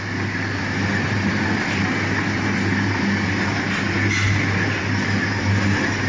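Double cone powder mixer running, its electric motor and worm gearbox turning the stainless steel cone vessel: a steady hum with a hiss over it, and a brief knock about four and a half seconds in.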